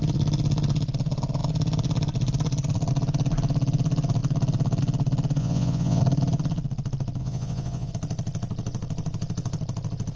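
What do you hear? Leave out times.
3D-printed single-cylinder solenoid engine running: the solenoid plunger pulling the crank round in a rapid, steady clatter, held against a box so its body resonates.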